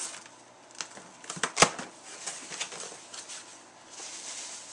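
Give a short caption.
Cardboard mailing box being opened by hand: several sharp snaps and clicks of tape and flaps.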